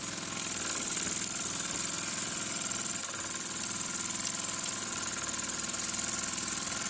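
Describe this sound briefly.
Maxwell Hemmens model steam engine running steadily under steam from its vertical boiler: a fast, even mechanical beat over a steady hiss.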